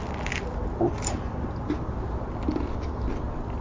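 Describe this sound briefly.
A person biting and chewing a crusty baguette sandwich.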